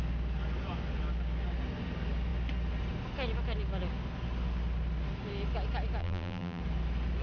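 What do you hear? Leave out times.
Passenger ferry's engines running steadily inside the cabin.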